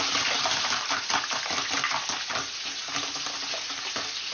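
A whisk beating raw eggs in a stainless steel mixing bowl, its wires scraping and tapping against the metal in rapid, continuous strokes.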